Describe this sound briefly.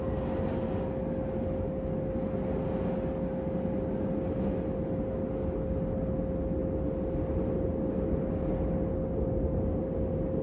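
A steady pure tone a little above 500 Hz, held without change, over a low rumbling drone.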